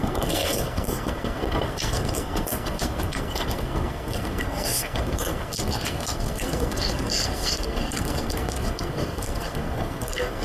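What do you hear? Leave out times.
Close-miked eating of instant laksa noodles with bok choy and bean sprouts: wet chewing, crunching of the greens and slurping of noodles.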